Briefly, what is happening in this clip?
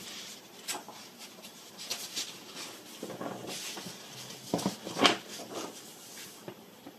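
Paper rustling as a plastic model kit's instruction booklet is handled and opened to a new page.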